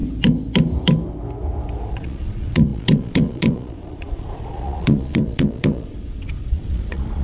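Hammer striking a steel chisel in three quick bursts of four blows each, every blow leaving a short metallic ring, as the chisel is driven into a part on the forklift wheel hub to work it loose.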